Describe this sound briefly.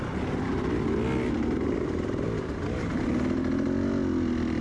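Motorcycle engine revving, its pitch rising and falling several times.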